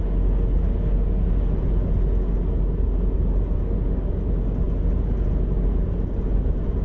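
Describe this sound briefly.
A DB class 642 Siemens Desiro diesel railcar running at a steady pace, heard from its cab: an even diesel drone with a constant hum over wheel-on-rail rumble.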